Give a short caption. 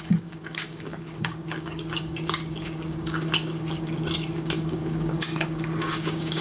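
Close-up eating sounds of chicken eaten by hand: chewing, lip smacks and finger licking, heard as many sharp wet clicks.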